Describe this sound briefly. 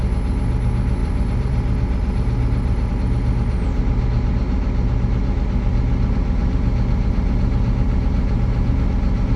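Scania 114C's 11-litre straight-six diesel engine running steadily with the truck standing.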